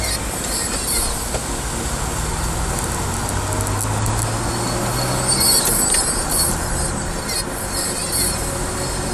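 Car engine and road noise heard from inside the cabin as the car pulls away from a junction and drives on; a low engine drone grows stronger about three seconds in.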